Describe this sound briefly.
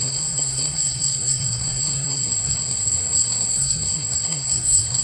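Steady high-pitched insect chorus: a fast pulsing trill on two pitches, with a low hum underneath.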